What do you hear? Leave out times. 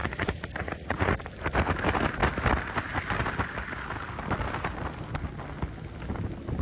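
Wind buffeting the microphone aboard a boat under way, a steady low rumble.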